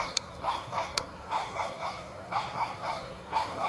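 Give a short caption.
Small dog, a Shih Tzu puppy, barking over and over.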